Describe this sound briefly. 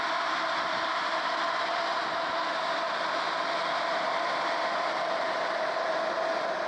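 Diesel engine of a Logset 5F GT forestry forwarder running steadily as the machine drives along a dirt track, a constant drone with a steady whine on top.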